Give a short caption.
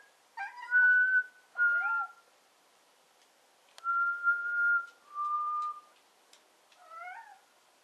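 A person whistling a string of short, clear notes, with a cat meowing back several times in between, answering the whistle.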